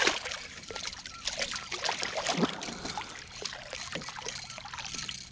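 A hooked white bass thrashing at the surface beside a kayak as it is drawn in: a string of short, irregular splashes and drips, loudest at the start.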